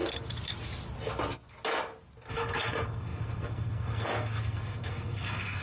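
Light clicks and scraping of metal tools handled on a steel car fender as a spotter's dent-puller tip is set down and the brass ground fitting is worked by hand, over a steady low hum.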